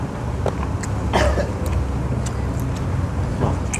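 Background of a busy street food court: a steady low rumble like road traffic, with scattered short clicks and clatter.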